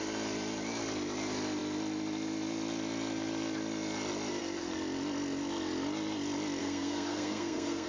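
Yamaha TTR230's single-cylinder four-stroke engine pulling under load up a steep dirt hill. Its pitch wavers with the throttle and dips briefly about one and a half seconds in.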